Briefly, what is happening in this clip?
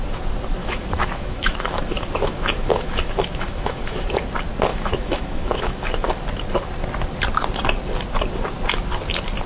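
Close-miked chewing and biting of spicy boneless chicken feet: many small wet clicks and some crunches.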